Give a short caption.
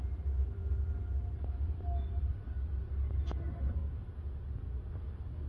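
Steady low rumble of indoor room background noise.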